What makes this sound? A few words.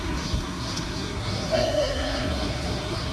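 bird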